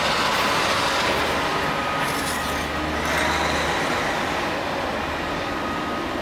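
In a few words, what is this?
lathe mandrel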